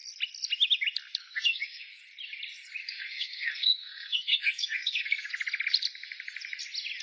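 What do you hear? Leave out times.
Songbirds singing together in a dense, continuous chorus of high chirps, whistles and rapid trills.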